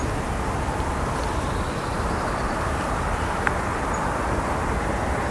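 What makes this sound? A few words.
ambient noise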